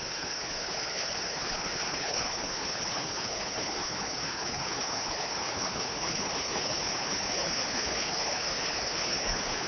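A small creek waterfall pouring into a pool, with steady rushing, splashing water.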